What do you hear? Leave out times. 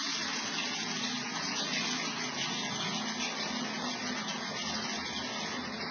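Water running steadily into a bathroom sink and splashing over a kitten's wet fur as it is rinsed.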